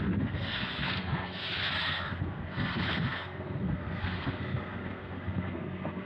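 Small fishing boat's engine running steadily at trolling speed, with water rushing and splashing against the hull about once a second and wind buffeting the microphone.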